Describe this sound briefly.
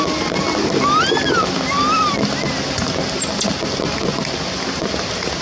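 Baby macaque crying.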